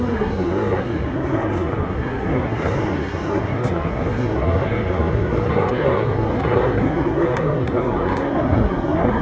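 Jet engines of a six-ship formation of L-39 Albatros jet trainers flying overhead, a steady rushing noise without a clear pitch that grows slightly louder in the second half.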